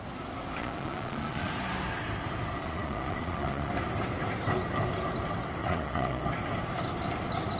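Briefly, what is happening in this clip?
Electric street trams on curved junction track: first a tram running through the junction with steady high wheel squeal over a rumble.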